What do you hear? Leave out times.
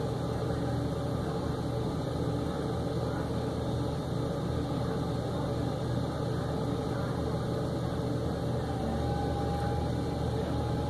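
Flatbed tow truck's engine idling steadily while it powers the hydraulics of the tilting bed.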